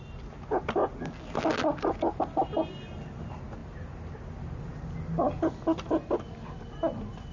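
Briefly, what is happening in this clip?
Chickens clucking in quick runs of short notes while they peck food from a metal bowl, with a few sharp taps of beaks on the bowl.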